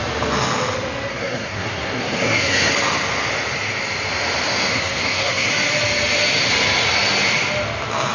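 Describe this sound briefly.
MIG welding arc crackling and hissing.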